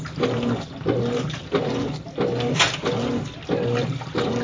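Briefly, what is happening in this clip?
Consul 16 kg top-load washing machine agitating a load of jeans.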